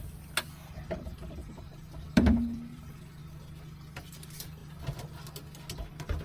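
Wire crab pot clinking and knocking against the esky and deck while mud crabs are emptied out of it, with one loud knock about two seconds in and scattered lighter clicks later. A steady low hum runs underneath.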